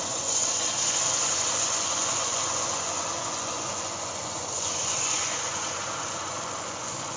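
Jalebi batter sizzling as it is piped into hot oil in a kadai: a steady frying hiss.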